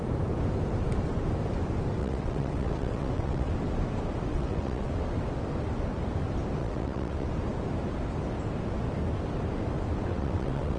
Valdivia, Chili - LCQA AMB PUNTA CURIÑANCO FOREST QUIET SOME BIRDS MS MKH MATRICED
This is a recording of a forest in the Área costera protegida Punta Curiñanco. I used Sennheiser MS microphones (MKH8050 MKH30) and a Sound Devices 633.
Provincia de Valdivia, Región de Los Ríos, Chile, 24 August 2022